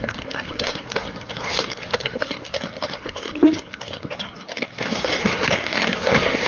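Drinking water being poured and trickling, with small irregular splashes and clicks, running heavier from about five seconds in. A single sharp knock about three and a half seconds in.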